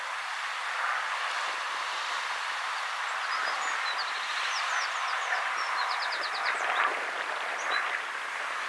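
Outdoor nature ambience: a steady hiss with short, high bird chirps scattered through it, including a quick run of chirps about halfway through.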